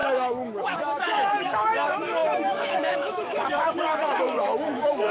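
Women arguing loudly, several voices shouting and talking over one another, with crowd chatter behind them.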